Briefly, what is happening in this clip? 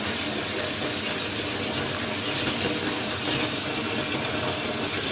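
Tap water running steadily into a bathtub as it fills.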